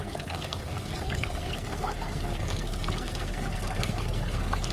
teltow, marktplatz: brunnen - the city, the country & me: fountain
the city, the country & me: october 1, 2011
Teltow, Germany